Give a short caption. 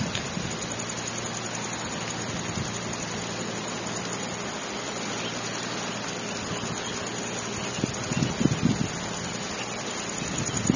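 Steady, high-pitched chorus of singing insects that never breaks, with a few soft low rumbles now and then underneath.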